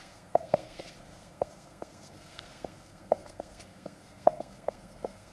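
Marker pen writing on a whiteboard: a run of short, irregular strokes and squeaks as letters are written, the loudest about four and a half seconds in.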